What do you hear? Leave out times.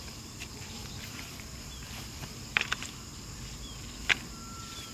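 Insects calling steadily in a high, even band.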